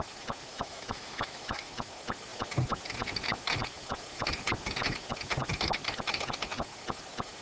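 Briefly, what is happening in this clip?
Computer keyboard typing.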